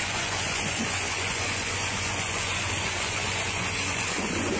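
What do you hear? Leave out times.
Tubewell water gushing steadily from its outlet pipe into a concrete tank and spilling over into the pool below.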